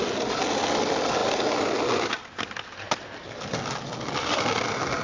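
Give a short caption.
Skateboard wheels rolling hard over stone pavement and grinding along a granite ledge, broken by a few sharp cracks of the board popping and slapping down.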